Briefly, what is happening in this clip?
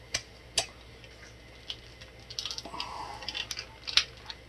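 Light plastic clicks and ticks from a small action figure being worked by hand as a swapped head is pressed onto its neck peg: two clicks early.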